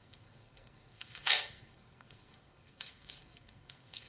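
Masking tape pulled off the roll in one short rip about one and a half seconds in. Light crackles and ticks around it come from the tape being handled and pressed down onto the engine block.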